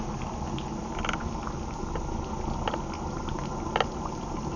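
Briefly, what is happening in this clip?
Drip-fed waste oil burner running: a steady rumble of the oil burning in its pot.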